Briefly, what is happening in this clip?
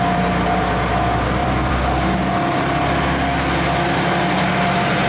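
JR West KiHa 120 diesel railcar departing: a level-crossing warning bell rings in a steady repeating tone throughout.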